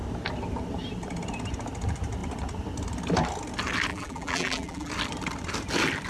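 Bicycle rolling over pavement, heard from a phone strapped to its handlebars: a steady rumble with clicks and rattles, and several louder knocks in the second half.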